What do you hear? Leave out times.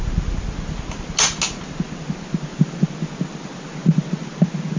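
Two low knocks.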